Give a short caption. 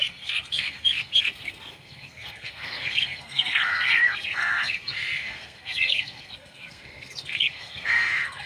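Many birds calling at once, a busy chorus of short, repeated chirps and whistled calls.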